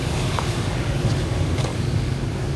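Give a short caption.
Steady street traffic rumble with vehicle horns beeping a few times.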